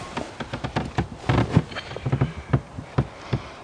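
A person climbing into a truck bed camper and onto a sheet-covered mattress: irregular rustling of bedding, with scattered knocks and bumps against the truck bed and its frame.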